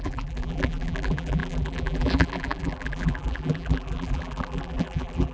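Rapid, irregular knocking and rustling from a camera strapped to a trotting Yorkshire terrier's back, the harness, lead and fur jostling against it with each quick step, over a steady low rumble.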